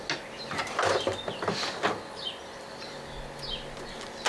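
Knocks and clatter from a washing machine's metal top panel and plastic parts as they are handled during a strip-down. The loudest knock comes about a second in, with another sharp one near the end.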